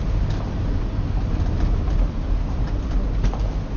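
Night-time city street ambience: a steady low rumble of traffic with a few sharp clicks scattered through it.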